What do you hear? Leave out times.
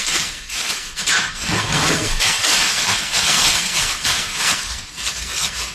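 Plastic wrapping and cardboard packaging being handled: continuous crinkling and rustling, broken by short sharp crackles and a few dull low thumps.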